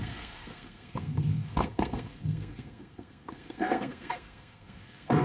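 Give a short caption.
Handling noises from a silicone bundt mould full of set jelly dessert being turned over onto a plate and worked loose: irregular knocks of mould and plate on the worktop with scraping and rubbing of the silicone in between.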